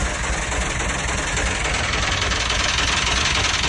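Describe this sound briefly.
Narrowboat diesel engine idling steadily with a low, even thump.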